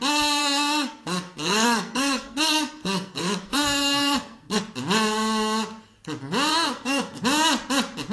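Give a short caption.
A single voice singing a wordless tune with no accompaniment, in short syllables that slide up and down in pitch, ending on a long held note.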